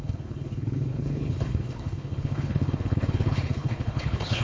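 An engine running with a fast, even putter, like a motorcycle, growing louder toward the end.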